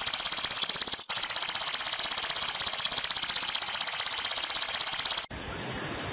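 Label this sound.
bird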